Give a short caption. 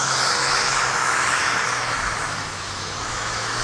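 Loud engine noise: a steady low engine note under a broad rushing roar that swells and sweeps up and down in pitch.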